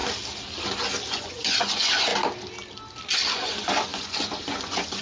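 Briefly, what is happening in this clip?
Steel ladle stirring and scraping beef in masala around a large aluminium pot, with irregular knocks against the pot's side over a steady sizzle from the frying masala. The beef is being sautéed in the onion-tomato masala.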